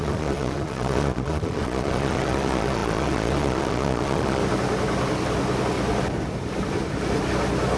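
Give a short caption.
Boat engine running at a steady drone while the boat cruises, with wind noise on the microphone.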